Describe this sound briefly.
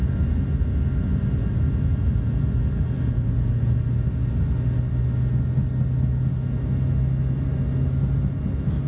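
Steady low rumble of a Boeing 737-900 heard from inside the cabin, with a few faint steady tones above it.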